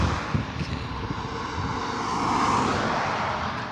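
Road traffic passing: the tyre and engine noise of a car on the road swells to a peak about two-thirds of the way through, then fades.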